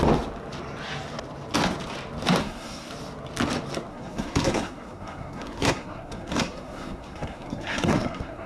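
A long cardboard box set down on a wooden workbench with a thump, then scissors cutting through packing tape and cardboard in a series of sharp snips, cracks and rustles, about one every second.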